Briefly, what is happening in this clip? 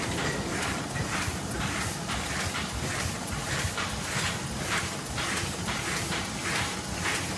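Automatic flatbed die-cutting machine for card and corrugated board running.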